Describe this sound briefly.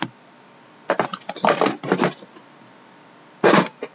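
A box of trading cards being handled and opened by hand: irregular clicks, taps, scrapes and rustles of cardboard in short bursts with pauses between them.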